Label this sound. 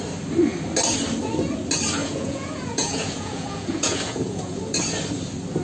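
stirring pan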